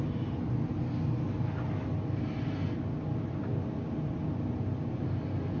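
A steady low hum with a faint steady tone above it, unchanging throughout.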